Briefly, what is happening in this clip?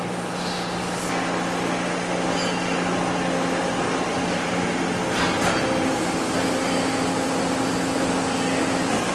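Steady hum of shop machinery.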